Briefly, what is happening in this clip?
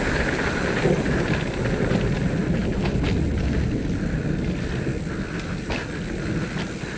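Mountain bike descending at speed: tyres on loose, freshly worked dirt, with wind rushing over the microphone and the chain and suspension rattling over bumps.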